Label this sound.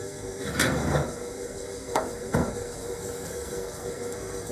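drill press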